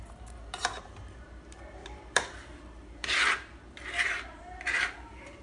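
Kitchen knife blade scraping scraps of chopped vegetable across a plastic cutting board: a couple of sharp taps, then three short scrapes about a second apart in the second half, the first the loudest.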